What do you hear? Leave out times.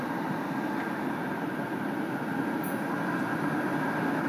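AnsaldoBreda light rail train arriving at an underground platform, its rumble building as it comes in, with a whine that falls in pitch as it brakes.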